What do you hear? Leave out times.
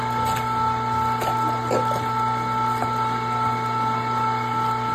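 Electric meat grinder running steadily, a constant motor hum and whine.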